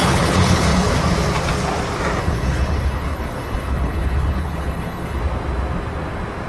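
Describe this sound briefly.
Light rail trains rolling by on street track downtown: a rumble that swells and fades, with the motor whine gliding up and down as a train passes, mixed with street traffic.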